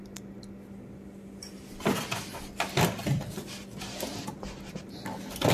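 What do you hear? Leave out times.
Handling noise from a Kawasaki Mule 600 access cover being worked loose by hand: scattered knocks and scrapes as it is lifted against a rubber hose and the frame.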